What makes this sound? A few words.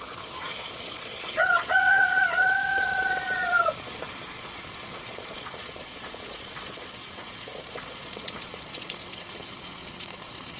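water spray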